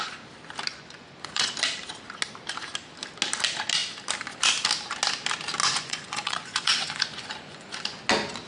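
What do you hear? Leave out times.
Hard plastic parts of a transforming toy robot clicking, snapping and rubbing as they are folded and locked into place by hand.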